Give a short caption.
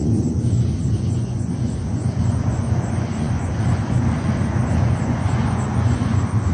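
Crickets chirping steadily at night over a low background rumble.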